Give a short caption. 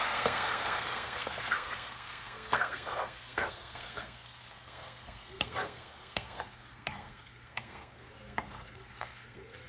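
Cabbage and carrots sizzling in a hot wok while being stirred and tossed with a wooden spatula, with scattered knocks of the spatula on the pan.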